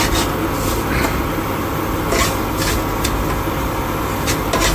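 Wooden spatula scraping and stirring semolina as it roasts in ghee in a nonstick wok, with short scrapes at irregular intervals, about one a second.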